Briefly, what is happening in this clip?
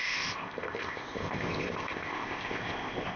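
Underwater sound of a scuba diver breathing through a regulator.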